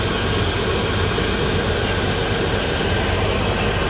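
Steady low hum and hiss of background noise, with no distinct event.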